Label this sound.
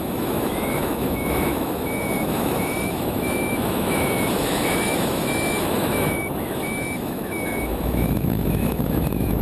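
variometer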